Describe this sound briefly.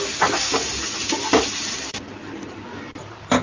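A spatula scrapes fried potato and cauliflower out of a hot steel pan into a steel bowl while the food still sizzles.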